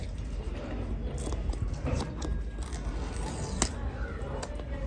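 Paper tear-strip pulled along the seal of a cardboard box, with soft tearing, rustling and scraping and a sharp click about four seconds in.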